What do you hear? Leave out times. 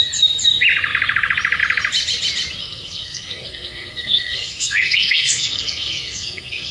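Common nightingale singing.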